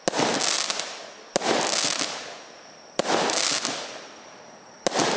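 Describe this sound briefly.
A 180-shot compound fireworks cake firing.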